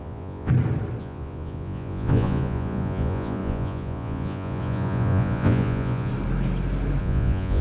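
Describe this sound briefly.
Basketball bouncing on a hard court under a metal roof.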